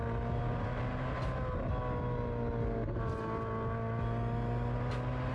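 Ferrari 488 GTB's twin-turbo V8, breathing through an aftermarket Fi Exhaust valvetronic cat-back exhaust, running at a steady pace as the car drives past. Its engine note holds steady and dips slightly in pitch about one and a half and two and a half seconds in.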